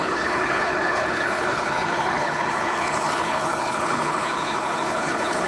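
Radio-controlled scale-model truck and crawler loader running, with a steady diesel truck-engine sound from their onboard sound modules.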